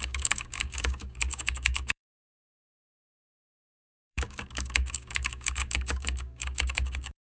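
Computer keyboard typing: fast, irregular key clicks in two runs of about three seconds each, with a low hum under them. The first run stops about two seconds in, and after total silence the second starts about four and a half seconds in.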